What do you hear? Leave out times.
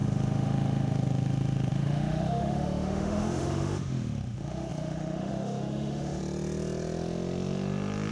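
Honda RS150R's single-cylinder four-stroke engine breathing through a Cardinal Racing 32 mm exhaust with the silencer fitted, accelerating away through the gears.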